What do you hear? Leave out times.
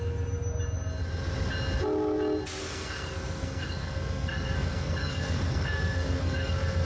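Amtrak P42DC diesel-electric locomotive moving a passenger train, with a steady low engine rumble and wheel noise on the rails.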